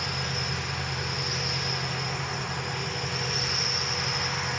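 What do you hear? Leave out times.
Crickets trilling steadily in a high, gently pulsing chorus, over the steady low drone of Palesse GS12 combine harvesters working the field.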